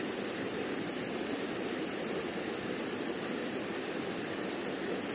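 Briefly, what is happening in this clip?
River water rushing over rocks in a small rapid: a steady, even rush with no breaks.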